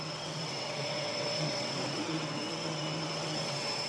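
Bosch bagged canister vacuum running steadily with an EBK360 DC battery-powered power nozzle on its wand, a steady rushing hum with a thin high whine over it.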